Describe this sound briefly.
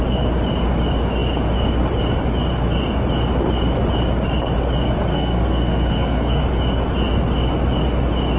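Night insects calling.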